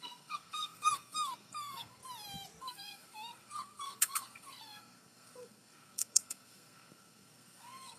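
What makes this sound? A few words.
puppy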